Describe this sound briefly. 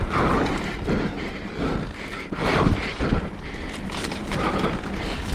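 Mountain bike rolling fast down a dirt singletrack: tyres on dirt and dry leaves, with knocks and rattles from the bike over bumps.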